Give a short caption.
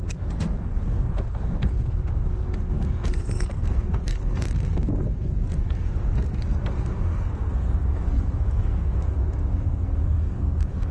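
Steady, loud wind noise on the microphone over vehicle road noise while riding, with a few scattered clicks.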